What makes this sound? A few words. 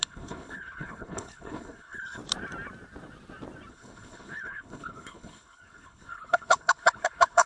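goose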